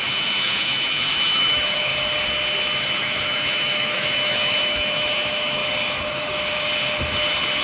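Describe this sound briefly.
Pink cordless handheld vacuum switched on.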